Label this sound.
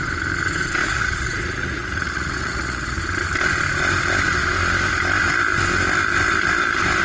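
ATV engine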